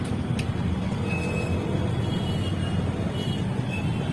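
Busy street traffic: motorcycle and scooter engines running close by in slow, crowded traffic, a steady low rumble.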